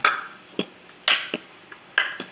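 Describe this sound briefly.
Saltine crackers crunching and snapping: a quick, irregular string of about ten sharp cracks.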